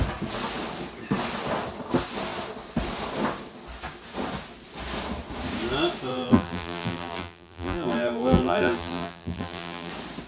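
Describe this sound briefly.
Hands rummaging through a cardboard box of foam packing peanuts: continuous rustling with scattered knocks.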